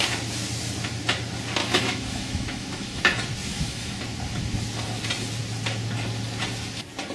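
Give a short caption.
Hand deburring tool with a swivel blade scraping the edges of drilled rivet holes in an aluminium aircraft skin: an irregular string of short scrapes and clicks.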